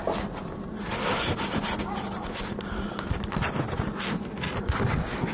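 Scattered knocks and scrapes with rustling handling noise, over a steady low hum.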